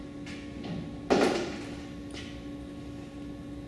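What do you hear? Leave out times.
Scattered metal clicks and knocks of hardware and a cordless drill being handled on a snowmobile rack mount.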